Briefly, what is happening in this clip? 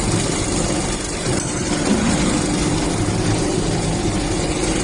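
Automatic wire straightening and cutting machine running.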